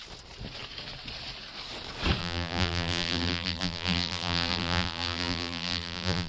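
Dense rustling and crackling, like dry cane leaves and stalks being pushed through or trampled, growing much louder about two seconds in.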